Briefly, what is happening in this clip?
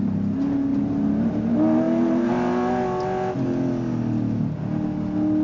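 Race car engine heard from inside the cabin at racing speed, its pitch climbing as it accelerates and falling away as it slows for corners, several times over.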